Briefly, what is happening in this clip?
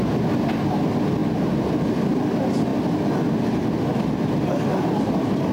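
Steady low rumble of a car ferry under way, its engines and the rush of air along the deck passage.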